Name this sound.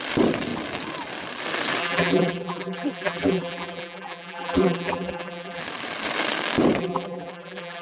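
fireworks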